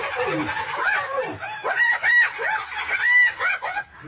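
A frenzy of overlapping high-pitched yelps, squeals and twittering calls from a pack of African wild dogs attacking a hyena. The calls rise and fall several times a second, briefly easing just before the end.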